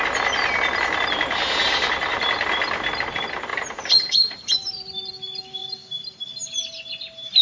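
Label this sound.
engine, birds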